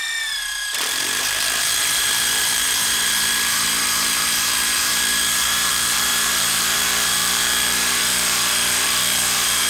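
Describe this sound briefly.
DeWalt DCF890 cordless impact wrench with a 1/4-inch hex anvil driving an 8-inch lag screw into a log under heavy load.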